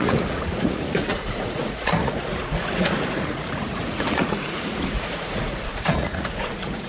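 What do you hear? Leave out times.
Wind buffeting the microphone and water rushing and splashing along the hull of a Tartan 37 sailboat under sail on a broad reach.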